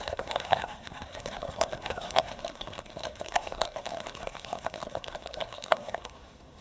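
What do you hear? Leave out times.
Silicone whisk stirring egg yolk batter in a glass bowl: wet swishing with rapid fine clicks against the glass, in two long stretches with a pause between them.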